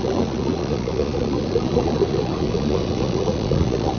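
Aquarium sponge filter bubbling steadily, its airlift carrying air and water up the tube in a constant trickle, over a low steady hum.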